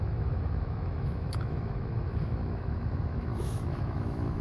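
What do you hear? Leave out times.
MetLife blimp's propeller engines droning overhead.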